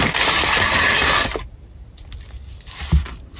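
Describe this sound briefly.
Paper and plastic packaging being opened and handled by hand.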